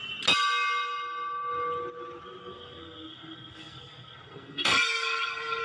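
Hanging brass temple bell struck twice, about four seconds apart; each strike rings on in several steady tones that slowly fade.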